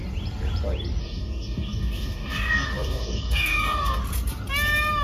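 An animal calling: a run of short cat-like calls, each rising and then falling in pitch, faint and quick at first, then louder and in pairs over the last few seconds.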